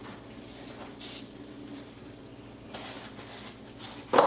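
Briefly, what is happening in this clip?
Kitchen items being handled and set down on a countertop.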